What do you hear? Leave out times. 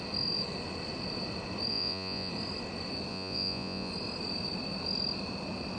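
Evening insect chorus of crickets.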